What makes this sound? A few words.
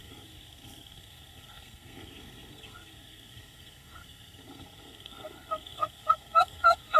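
turkey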